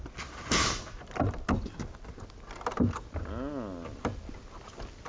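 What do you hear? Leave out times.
Hand work at a wooden concrete form, with pliers and wire or line being handled.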